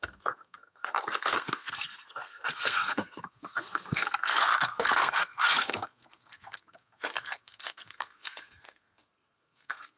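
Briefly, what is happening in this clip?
Hands tearing open a cardboard box of trading-card packs.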